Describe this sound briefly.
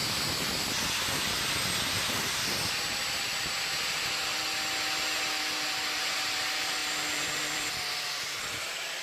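Power tool spinning a buffing wheel against the brass butt cap of a kukri's wooden handle, polishing the metal.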